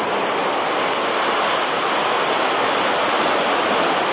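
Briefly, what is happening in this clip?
Broken limestone rubble sliding and tumbling down a quarry face just after a blast, heard as a steady rushing noise.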